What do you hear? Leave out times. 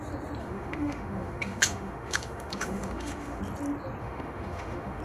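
Eating noises close to the microphone: a handful of sparse, sharp little clicks and wet smacks from chopsticks and chewing, over faint steady background noise.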